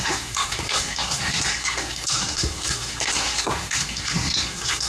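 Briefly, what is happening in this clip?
Mini pig piglets suckling at the sow's teats: a faint, irregular string of quick wet smacking and sucking clicks.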